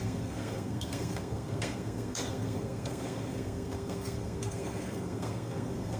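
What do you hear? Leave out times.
A metal spoon stirring soup in a stainless steel saucepan, clinking against the pan's sides and bottom in irregular light taps. A steady low hum runs underneath.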